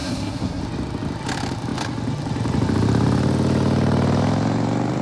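Motorcycle engine running loudly as the bike pulls away, its pitch climbing steadily through the second half as it accelerates.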